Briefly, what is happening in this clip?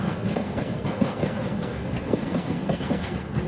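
Freight train wagons rolling past, their wheels clattering over the rail joints in a steady run of clicks, easing slightly as the last car goes by.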